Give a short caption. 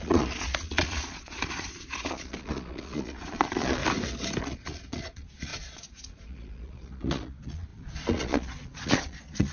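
Gym chalk being crushed by hand: dry crunching and crackling as chunks break between the fingers and powder sifts down.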